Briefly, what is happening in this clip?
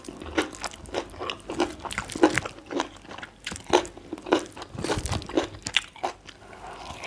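Close-miked eating: repeated crisp crunching bites and chewing of raw vegetables, including a raw bitter melon, eaten with rice and chili sambal.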